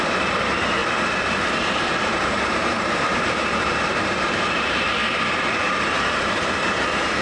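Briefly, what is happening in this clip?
Jet engines of a departing Airbus A350-1000, Rolls-Royce Trent XWB engines, with a falling whine.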